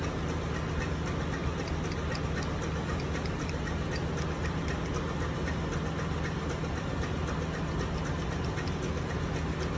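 Steady low machinery hum of a ship's engine room, with faint rapid ticking running through it.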